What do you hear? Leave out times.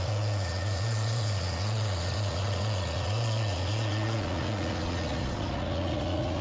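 Case IH Module Express 635 cotton picker running steadily while picking, a constant low engine-and-machinery drone.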